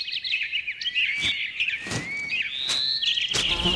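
Nature ambience of birds chirping and whistling, with dense high chirps and a few longer whistles that glide upward, slowly growing louder.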